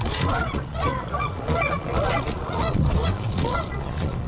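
A flock of geese honking, many short calls overlapping, with a single thump about two and a half seconds in.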